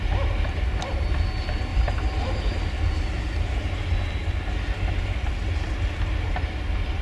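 Empty freight hopper wagons rolling slowly along the track with a steady low rumble. A few faint clicks and a thin high squeal sound over it.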